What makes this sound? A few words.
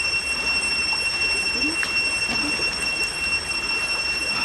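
ambience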